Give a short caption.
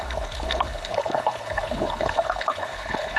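Underwater sound picked up by an action camera.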